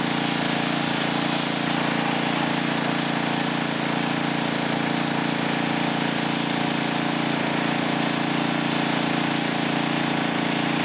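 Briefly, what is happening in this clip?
Pressure washer running steadily, its jet hissing as it blasts water onto a wet muskrat hide on a board to strip off fat and flesh.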